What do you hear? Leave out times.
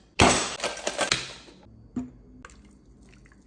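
Bar tools being handled: a stainless shaker tin and jigger clinking and tapping as liquid is poured.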